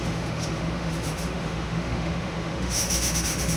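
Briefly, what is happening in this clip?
A strip of tape being laid across a canvas and rubbed down.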